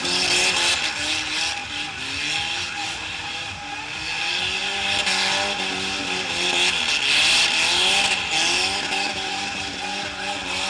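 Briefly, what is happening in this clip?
Car doing a burnout in donuts: the engine revs up and down at high rpm while the spinning tyres squeal and hiss.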